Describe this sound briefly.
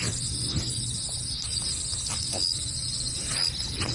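A hornet's wings buzzing in three short bursts.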